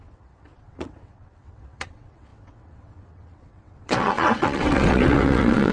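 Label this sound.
diesel engine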